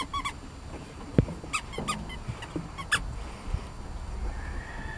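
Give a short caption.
Young puppies squeaking and yelping in short, high-pitched runs, with a couple of longer held whines, and a few dull knocks.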